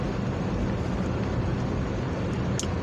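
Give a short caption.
Car engine and tyre noise heard from inside the cabin while driving at a steady speed, with scattered light ticks.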